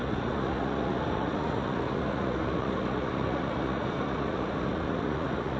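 Interior running noise of an R160 Siemens subway car under way: a steady rumble of wheels on rail with a faint whine.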